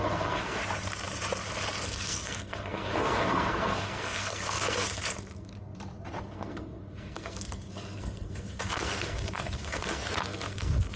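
Hands swishing and sloshing through a basin of foamy muddy water. The sound fades off about halfway through. From about three-quarters in come sharp, irregular crackles and crunches as a dry, gritty red slab is broken and crumbled.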